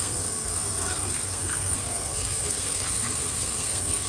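Kitchen tap running steadily into a stainless-steel sink, the stream splashing over hands and then over a knife being scrubbed with a sponge.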